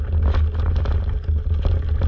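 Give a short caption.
Mountain bike being ridden over a rough dirt trail, heard from a handlebar-mounted camera.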